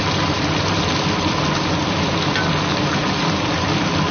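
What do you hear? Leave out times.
Cherry tomatoes and capers frying in oil in a pan, a steady sizzle.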